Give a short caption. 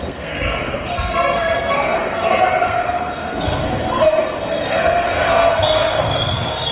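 Basketball being dribbled on a hardwood gym floor with sneakers squeaking, under indistinct shouts and chatter from players and spectators, echoing in a large gym.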